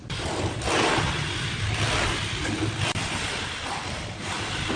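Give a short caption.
Soil pouring out of a tipped wheelbarrow onto a dirt pile.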